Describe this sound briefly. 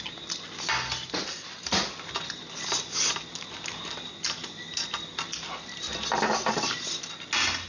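Hard-boiled eggs being cracked and peeled by hand: irregular small crackles and clicks of eggshell.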